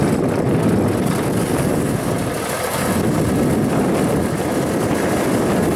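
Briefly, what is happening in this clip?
Cummins NT-855 six-cylinder diesel of a 1982 Versatile 835 4WD tractor running steady and loud as the tractor is driven.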